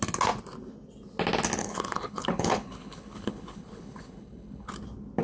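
An opened Kinder Surprise Maxi egg's plastic toy capsule and the small plastic toy pieces inside being handled: several short bursts of crinkling, scraping and light plastic clicks. The loudest comes about a second in, with a few soft ticks near the end.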